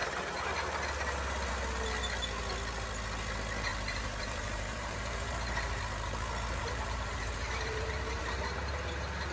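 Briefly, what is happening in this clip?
Diesel engine of a heavy earthmoving machine running steadily, its low note dipping and swelling several times, with clattering from the machine's work.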